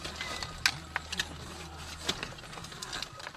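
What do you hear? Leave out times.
Car crashing off the road into trees and bushes: a loud crunching crash.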